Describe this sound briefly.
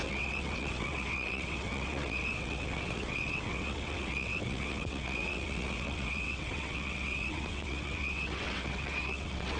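A chorus of frogs calling steadily, a high pulsing trill repeating over and over without pause, over a low steady hum.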